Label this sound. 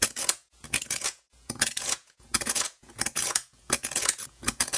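magnet balls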